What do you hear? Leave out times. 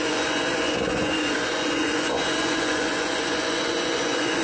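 Electric hand mixer running steadily at one speed, its beaters whisking eggs and sugar in a stainless steel bowl, with a few short knocks along the way.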